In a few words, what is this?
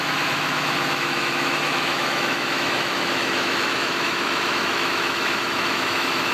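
car engine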